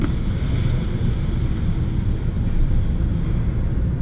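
Steady background room tone: a low rumble and a faint hiss from the microphone, with one faint click just after the start.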